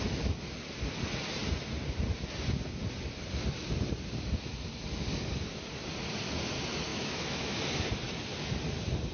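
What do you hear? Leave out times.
Typhoon-force wind blowing in gusts that buffet the microphone, with heavy rain, as a loud, unbroken rush whose level keeps rising and falling.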